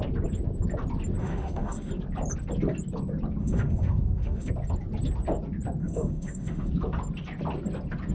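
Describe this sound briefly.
Wind rumbling on the microphone and water slapping against the hull of an aluminium dinghy.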